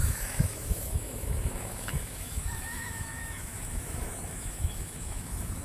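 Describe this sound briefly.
Wind buffeting a phone microphone outdoors.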